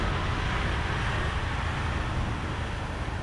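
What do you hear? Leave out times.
A motor scooter being ridden: steady engine and road noise with a heavy low rumble.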